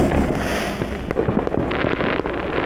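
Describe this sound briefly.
Distant consumer fireworks going off across a town.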